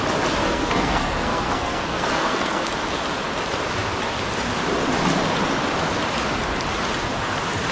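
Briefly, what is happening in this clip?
Sea water washing and lapping against rock inside a sea cave: a steady wash with many small, sharp splashes through it.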